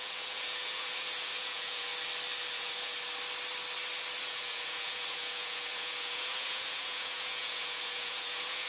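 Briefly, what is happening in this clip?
Angle grinder fitted with a wire wheel running steadily, its motor hum under the loud hiss of the wire scrubbing rust off steel.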